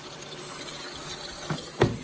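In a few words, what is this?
pouring liquid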